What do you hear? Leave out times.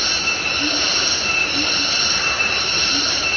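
Forest insect chorus of cicadas.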